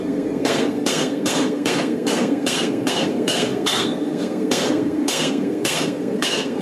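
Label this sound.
hammer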